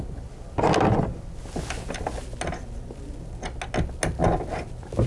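Small clicks and knocks of hardware being handled as a bolt is hand-screwed into a plastic kayak steering mount, with a louder rustling scrape about a second in and a quick run of clicks near the end.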